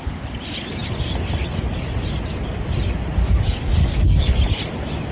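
Wind buffeting the microphone in low gusts, strongest about three and a half to four seconds in, with faint chirps from a flock of small birds flying overhead.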